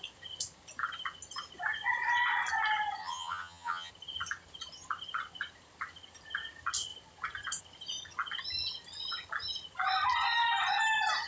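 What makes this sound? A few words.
rooster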